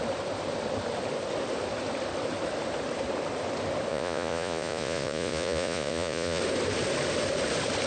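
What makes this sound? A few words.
stream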